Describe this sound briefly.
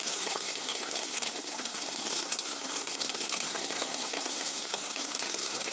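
Rain water dripping fast and hard: a steady dense patter of many drops over a hiss of falling water.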